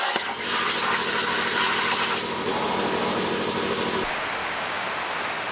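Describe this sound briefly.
PlasmaCam CNC plasma cutter cutting 2 mm 316 stainless steel sheet.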